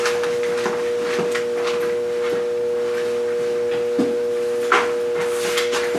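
Steady electrical mains hum, a low tone made of several pitches. Faint knocks of handling are heard over it, with one louder knock a little past four and a half seconds in.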